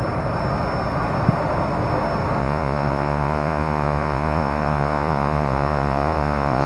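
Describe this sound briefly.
Spiral mesh tube forming machine for dust filters running steadily as it winds metal mesh strip into a spiral tube. It makes a continuous mechanical running noise with a faint high steady whine, gradually getting louder, with a few sharp clicks.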